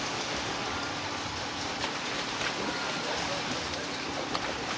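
Steady rushing outdoor noise of wind and surf on a beach, with faint voices of a crowd.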